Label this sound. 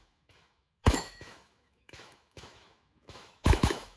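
handgun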